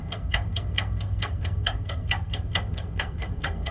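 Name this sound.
oven timer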